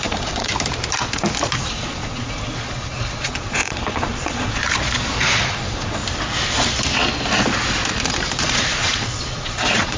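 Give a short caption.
Utility knife blade scoring around the rubber insulation of a heavy battery cable, giving scattered light clicks, scrapes and handling noise.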